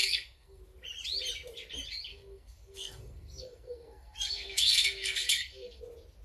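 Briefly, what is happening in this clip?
Songbirds calling at a feeding spot.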